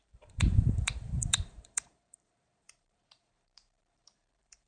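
Handling noise: rubbing and knocking against the phone's microphone for about a second, then a row of faint, evenly spaced clicks, about two a second.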